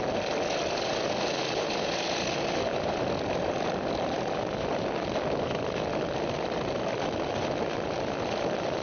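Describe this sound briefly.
Small single-cylinder four-stroke minibike engines running steadily at cruising speed.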